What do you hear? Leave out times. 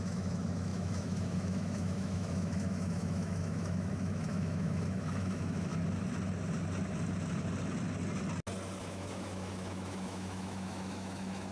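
Engine of a homemade tracked rice-hauling tractor fitted with a Mitsubishi engine, running at a steady speed as the machine drives across the field with a low, even hum.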